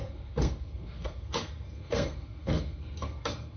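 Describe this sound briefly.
Carpet knee kicker being bumped with the knee to stretch carpet onto the tack strip.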